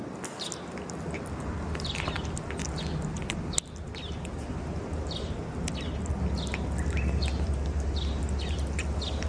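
A cat chewing and licking wet food from a metal bowl close to the microphone, with repeated short clicks and smacks. Small birds chirp steadily in the background, and wind rumbles on the microphone, stronger in the second half.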